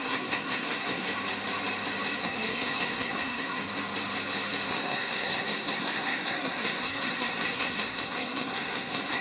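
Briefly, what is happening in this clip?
Bandsaw running steadily with a whine while a piece of buffalo horn is fed slowly through the blade.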